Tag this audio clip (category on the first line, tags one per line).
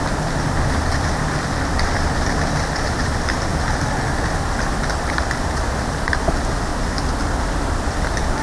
Soundscapes > Nature
soundscape
nature
artistic-intervention
Dendrophone
raspberry-pi
alice-holt-forest
modified-soundscape
phenological-recording
field-recording
data-to-sound
weather-data